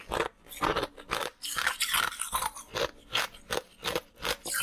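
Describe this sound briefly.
Close-miked biting and chewing of thin ice sheets with pomegranate seeds frozen in them: a steady run of sharp cracks and crunches, with louder bites now and then.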